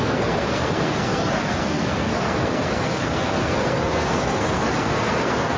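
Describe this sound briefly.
Snowstorm wind blowing steadily, an even rush of noise with no gusts or breaks.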